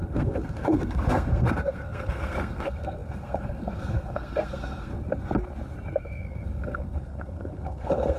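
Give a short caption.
Small boat sitting on the water, with water splashing against the hull and irregular knocks and clunks from gear being handled on board.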